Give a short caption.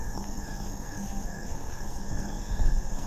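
Evening insect chorus of crickets and other insects: a steady high drone with a fast, even pulsing chirp underneath.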